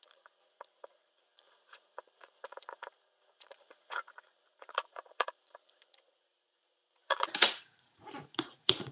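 Handling noise of hands working an adhesive vinyl skin onto the back of a smartphone: scattered small clicks, taps and rubs. It becomes louder and busier from about six and a half seconds in, with heavier knocks and scrapes against the wooden table.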